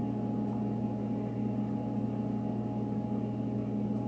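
A steady low hum with several held tones and no distinct knocks or clicks; the egg slicing makes no clear sound of its own.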